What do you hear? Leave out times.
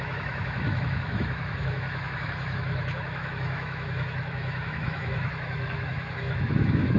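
A 42 hp farm tractor's diesel engine running steadily under load while it pulls a mouldboard plough through dry soil.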